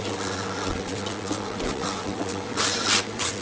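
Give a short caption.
Hands rolling brioche dough into long strands on a wooden worktop.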